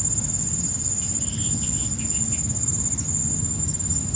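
Steady, high-pitched chorus of insects, several shrill trills layered over one another.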